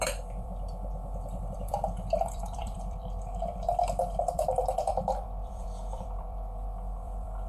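Beer glugging as it is poured from a full can into a tilted glass: a run of quick glugs that starts about two seconds in, speeds up, and stops about five and a half seconds in. A single sharp click just before it, as the can meets the glass.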